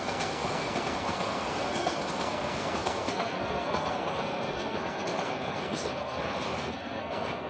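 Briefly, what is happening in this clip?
Passenger train coaches running past, wheels clattering on the rails.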